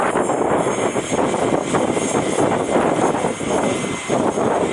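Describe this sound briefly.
Embraer Praetor 600 business jet's twin turbofan engines, a steady, loud rushing noise.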